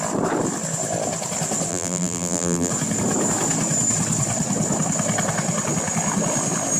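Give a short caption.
Two Bell 214B single-turboshaft helicopters running close by with rotors turning, one of them descending to land. A steady high turbine whine sinks slightly in pitch over the constant rotor noise.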